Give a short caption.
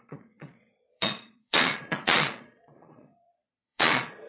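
About ten hard hammer blows on the steel yoke of a Ford F-250's double-cardan CV drive-shaft head, each a sharp metallic ring, in three bursts. The blows are driving a stuck universal-joint bearing cap out of the yoke.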